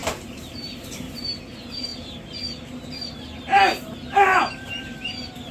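Young poultry chicks peeping in brooder cages: short high peeps repeating two or three times a second, with two louder calls about four seconds in.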